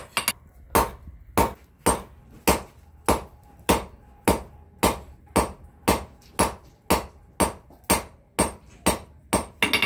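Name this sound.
hammer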